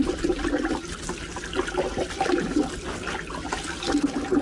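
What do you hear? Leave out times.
Kitchen faucet running into a sink, the stream splashing over hands being rinsed.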